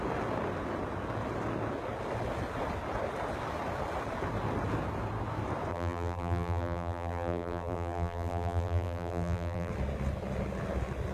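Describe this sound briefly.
An engine running at a fairly steady pitch over a constant rush of water spray, with wind noise on the microphone.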